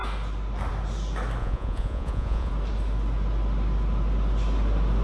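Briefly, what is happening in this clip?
Table tennis ball clicking off bats and bouncing on the table in short rallies, in scattered groups of sharp hits, over a steady low hum.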